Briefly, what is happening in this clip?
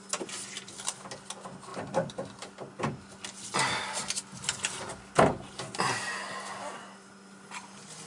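Copper pipe and a slip coupling being worked into place by hand.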